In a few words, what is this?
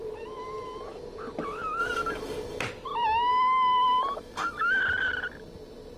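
puppy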